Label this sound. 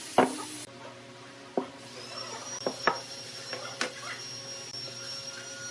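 machine motor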